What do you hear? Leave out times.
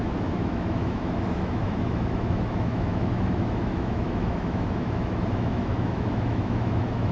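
Tokyu 8500 series electric train running, heard from inside the car: a steady rumble of wheels and running gear with a constant low hum underneath.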